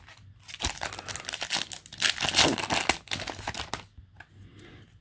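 Foil Yu-Gi-Oh! booster pack wrapper crinkling and tearing open for about three seconds, starting about a second in, followed by quieter handling of the cards.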